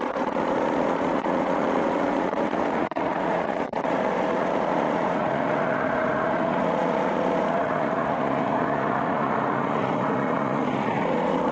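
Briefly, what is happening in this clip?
Small motorized-bicycle engine running while riding, its pitch drifting slowly up and down with the throttle, over a steady rush of noise.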